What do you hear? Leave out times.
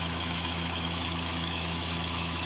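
Oliver 880 tractor engine running steadily under load, driving a New Holland 357 grinder-mixer through the PTO as it grinds corn fine. A constant drone of engine and grinder with no change in speed.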